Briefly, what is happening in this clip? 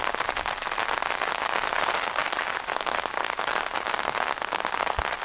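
Rain pattering steadily and densely on an umbrella.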